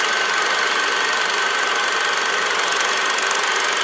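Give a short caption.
8mm film projector running: a steady mechanical whir and clatter with a steady high whine through it.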